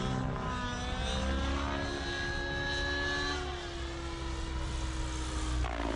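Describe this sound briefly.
Nitro RC helicopter (SAB Goblin Raw Nitro with an OS 105HZ-R two-stroke glow engine) in flight: engine and rotor whine rising and falling in pitch with throttle and blade pitch.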